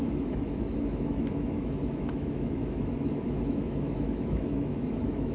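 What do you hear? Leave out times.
Airbus A321's jet engines running at taxi power, heard inside the cabin: a steady low rumble with a constant hum.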